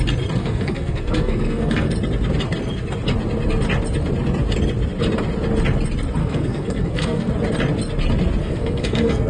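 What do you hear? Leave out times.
Automatic L-bolt threading and bending machine running: a steady mechanical clatter with frequent sharp clacks from its rod feed and forming mechanisms.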